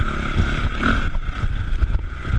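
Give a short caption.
KTM enduro dirt bike engine running as it is ridden over a rough forest trail, with rattling over the bumps.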